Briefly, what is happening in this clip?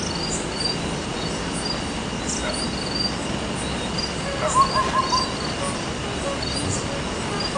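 Crickets chirping.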